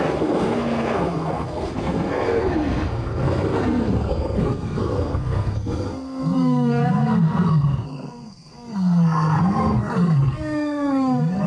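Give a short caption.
Lions fighting, growling and roaring.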